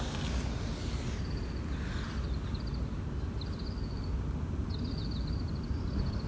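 Steady low outdoor rumble with a small bird's thin, high chirps coming in short runs, several times over. A couple of sharp rustling clicks near the end.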